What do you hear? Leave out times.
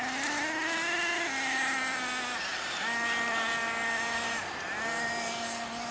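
Radio-controlled model cars' small engines running at high revs.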